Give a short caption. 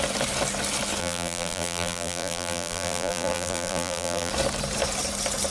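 Metal meat grinder running continuously with a steady hum and dense, fast clicking and clattering as it grinds chocolate-coated ice cream bars and forces them through the cutting plate.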